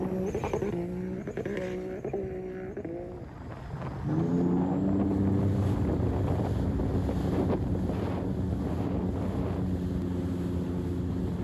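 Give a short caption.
Jet ski engine running.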